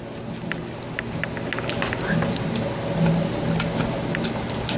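Small hand tool working a hole through a thin plastic model-kit part: faint, scattered clicks and scrapes of the tip against the plastic.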